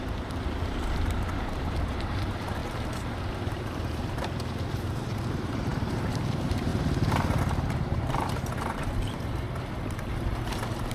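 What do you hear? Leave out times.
Wind and road noise of an electric scooter ride through traffic: a steady low rumble with a few short knocks and rattles.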